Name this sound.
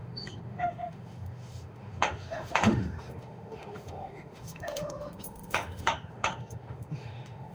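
laugh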